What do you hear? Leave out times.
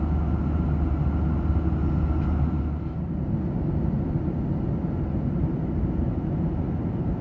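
Steady cabin roar of a Boeing 737-800 in flight: the CFM56 jet engines and rushing air.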